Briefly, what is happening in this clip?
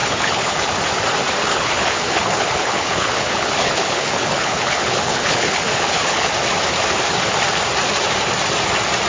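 Small waterfall pouring over rocks into a shallow pool: a steady, unbroken rush of falling water.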